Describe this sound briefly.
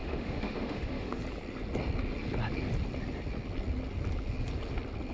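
Riding noise of a 2021 Giant Trance X 29 3 full-suspension mountain bike on a dirt trail: a steady rush of wind on the microphone over the rumble of tyres on dirt, with a few sharp knocks from bumps.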